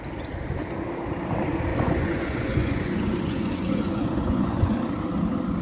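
A passing vehicle: a low rumble that swells about a second in, holds for a few seconds and eases off again.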